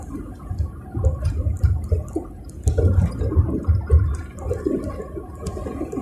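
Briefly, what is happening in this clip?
Car driving on a rough road, heard from inside the cabin.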